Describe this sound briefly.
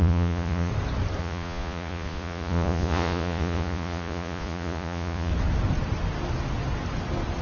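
Thunderstorm.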